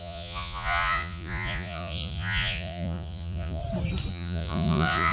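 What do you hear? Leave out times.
Chickens clucking and a rooster crowing, with other birds calling, over a steady low rumble.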